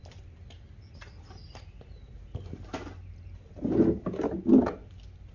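Hollow plastic car ramps being lifted off a concrete driveway: a knock, then about three and a half seconds in three loud hollow clunks and scrapes as they are picked up. Light footsteps and taps on concrete come before.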